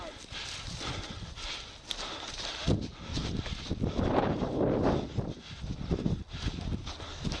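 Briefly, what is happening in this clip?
Rustling and irregular footfalls as someone moves through dry reed grass and across a field.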